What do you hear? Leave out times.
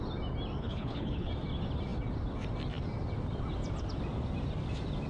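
Outdoor woodland ambience fading in: birds chirping continuously over a steady low background noise.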